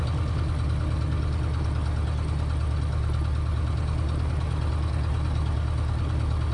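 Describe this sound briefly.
Single-engine light aircraft's piston engine running at low taxi power, heard from inside the cockpit.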